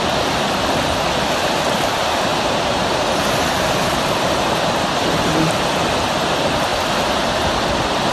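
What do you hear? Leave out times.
River water rushing steadily over a low dam, an even hiss of flowing water.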